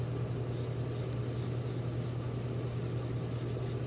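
Lighting a briar tobacco pipe with wooden matches: a run of faint, quick scratchy ticks that begin about a second in and come faster toward the end.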